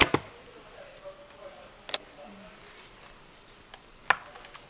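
Sharp clanks and knocks of kitchen ware as steamed rice is handled between a large electric rice cooker and a steel mixing bowl: a quick cluster of clanks just after the start, then single knocks about one and a half and about four seconds in.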